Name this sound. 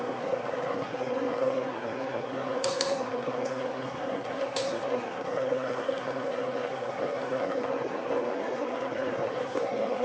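clicker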